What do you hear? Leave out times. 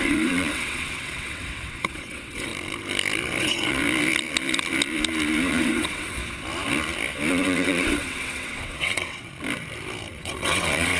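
450cc motocross bike engine revving hard under racing load, its pitch rising and dropping again and again as the rider accelerates, shifts and rolls off for corners.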